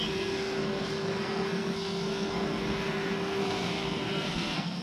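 Steady mechanical hum with a rushing noise over it, cutting off sharply near the end.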